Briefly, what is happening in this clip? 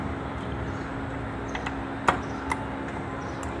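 Sharp metal-on-metal clinks and taps as the cast hub housing of a Kubota L2201 front axle is worked onto its shaft: a run of about eight quick ringing taps.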